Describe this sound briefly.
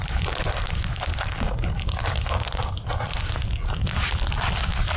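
Dry tinder and kindling crackling and crinkling, with irregular sharp snaps, the loudest a few times through the clip.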